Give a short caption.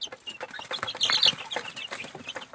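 A brood of young chicks peeping continually, many high short peeps overlapping, as they crowd and peck at a plastic feeder.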